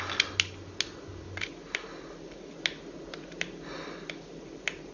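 Buttons of a handheld game controller being pressed, a dozen or so faint, sharp plastic clicks at irregular spacing.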